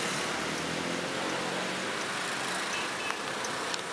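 Busy street traffic: car and scooter engines running close by over steady road noise, with a few faint clicks in the second half.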